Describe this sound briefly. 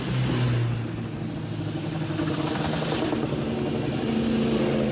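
Superbike racing motorcycles running at speed past the pit wall one after another, their high-revving engines swelling loudest as each goes by.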